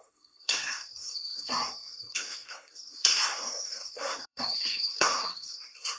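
Metal spoon scraping and knocking against a stainless-steel kadai as a thick curry is stirred, in irregular strokes roughly once a second. A steady high-pitched whine runs underneath.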